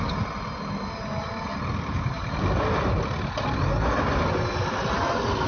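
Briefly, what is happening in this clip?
JCB 3DX Super backhoe loader's diesel engine working under load as the front loader bucket pushes into logs, growing louder.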